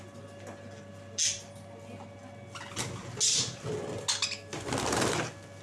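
Caged budgerigars fluttering and moving about: four short rustling bursts, the loudest about three and a half seconds in and the longest near the end.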